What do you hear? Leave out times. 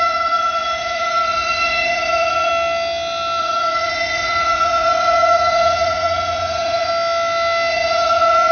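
Federal Signal 2001 DC rotating outdoor warning siren sounding one steady tone at full speed.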